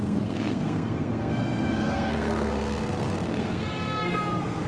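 Engines of a procession of cruiser and touring motorcycles riding past in a dense, continuous rumble. About three and a half seconds in, a higher engine tone slides down in pitch as one bike goes by.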